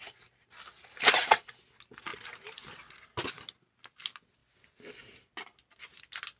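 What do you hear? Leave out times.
Wrappers and paper being torn open and crinkled in a run of short rustling bursts, from unwrapping home pregnancy tests.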